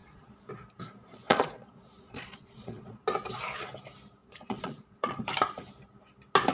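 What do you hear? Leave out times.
Metal spoon scraping and clinking against a stainless steel mixing bowl as raw chicken wings are stirred through a turmeric marinade, in irregular strokes.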